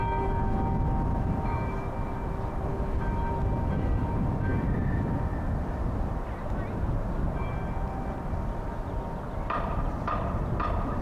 Lithuania, Utena, sirens and bells
testing of warning system and church bells sounding at the same time
25 April, 11:59